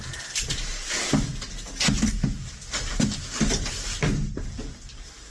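Metal grille cage door of a police van's prisoner compartment being yanked and shoved from inside, giving repeated bangs and rattles about once or twice a second.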